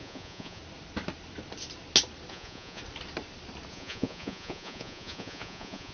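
Dry sticks and twigs being handled and laid on a dirt floor: scattered light clicks and knocks, with one sharp click a little over two seconds in.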